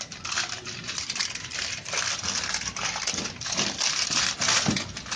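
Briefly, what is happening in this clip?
Sheet of aluminium foil crinkling faintly and irregularly as hands lift and fold it over to roll up a layer of dough.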